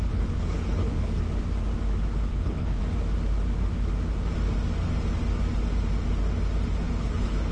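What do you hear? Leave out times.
Helicopter engine and rotor running steadily at ground idle, heard from inside the cockpit as a loud, deep, unbroken drone.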